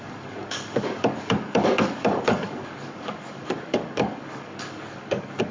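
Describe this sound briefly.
A screwdriver tapping again and again on a roof-mounted module behind the headliner, in irregular clusters of sharp knocks. It is a tap test on a module suspected of being wet or corroded inside.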